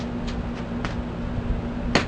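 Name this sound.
screwdriver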